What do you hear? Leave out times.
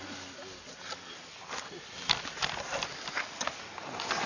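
Rustling and crackling of a bow drill kit's birch bark and wooden hearth board being handled on grass.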